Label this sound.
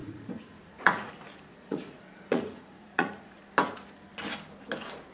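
spoon and pan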